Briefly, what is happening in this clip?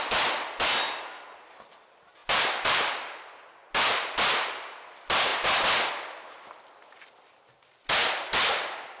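Pistol shots fired in quick pairs and short strings.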